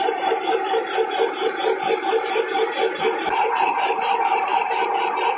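Metal-cutting lathe running under cut while turning a large metal disc: a steady machine hum with a rapid, even pulsing, about five beats a second.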